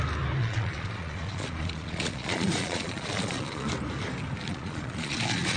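Street traffic rumbling steadily, with short scratchy rustles close to the phone's microphone a few times.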